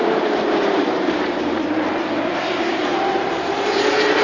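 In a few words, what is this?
race cars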